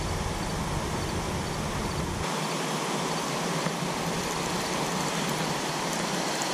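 Steady rushing wind noise on the microphone, with the deepest rumble cutting out abruptly about two and a half seconds in.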